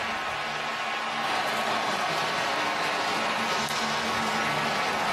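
Steady stadium crowd noise at a football game just after a touchdown: an even wash of many distant voices with no single sound standing out.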